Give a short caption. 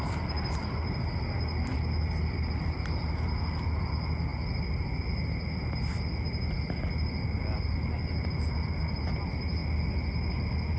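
Night chorus of crickets: a steady, unbroken high-pitched trilling at two pitches, over a low steady hum.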